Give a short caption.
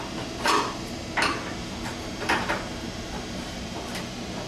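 Pneumatic air drill drilling out rivets in the steel core support panel: a loud whine whose pitch repeatedly sags and recovers as the bit bites.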